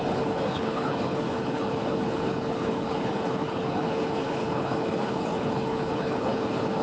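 Cabin noise of a Boeing 757-200 in flight on descent: a steady roar of airflow and Rolls-Royce RB211 turbofan engines, with a constant hum running through it.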